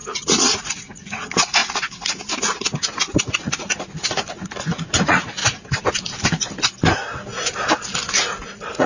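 Close-miked eating of a braised sheep head: meat pulled from the bone, wet chewing and lip-smacking, with many sharp clicks. A dog's panting and whimpering runs underneath.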